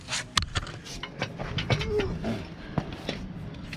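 Scattered sharp metallic clinks and knocks of hand tools and a removed steel exhaust pipe being handled on concrete.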